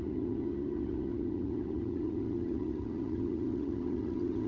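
Outboard motor running at a steady cruising speed, driving a wooden lake boat along, with the rush of water and wake beneath its hum.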